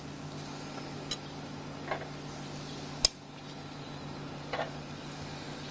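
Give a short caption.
Metal kebab skewers clinking several times as they are set down side by side, over a steady low hum and the faint sizzle of the hot, freshly grilled kebabs.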